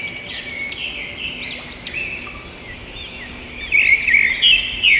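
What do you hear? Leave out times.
Small birds chirping: many short, high-pitched, arching chirps overlapping one another.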